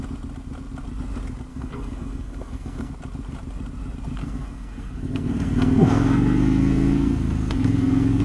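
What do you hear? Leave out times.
KTM 1090 Adventure R's V-twin engine running under way on a stony dirt track, with clatter from the rough surface.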